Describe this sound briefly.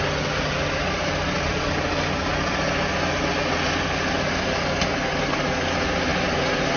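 Heavy diesel engines of earthmoving machinery, a bulldozer and dump trucks, running steadily.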